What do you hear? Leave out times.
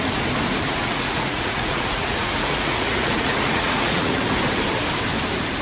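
Ocean surf.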